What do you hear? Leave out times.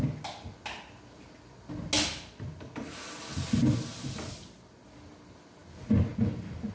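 Kitchenware being handled at a sink.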